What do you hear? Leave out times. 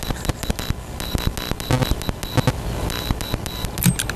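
Many sharp, irregular clicks and knocks of hands working at a quadcopter's frame, tugging tight battery plugs out of their sockets, picked up through the camera mounted on the frame.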